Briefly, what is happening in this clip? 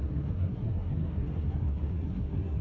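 Road noise inside a car cruising at highway speed.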